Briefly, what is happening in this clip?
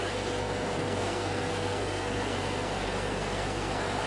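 A boat's engine running steadily under way: a loud, constant drone with a held tone and a low hum. Under it is the steady rush of the churning wake.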